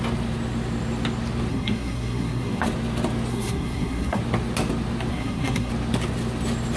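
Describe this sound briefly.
Scattered light clicks and knocks as a replacement car heater core and its heater valve are handled and fitted together on a workbench, over a steady low hum.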